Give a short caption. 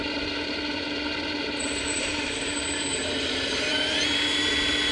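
Electric hydraulic pump of an RC hydraulic excavator (Kabolite 336) whining continuously as the boom and bucket work.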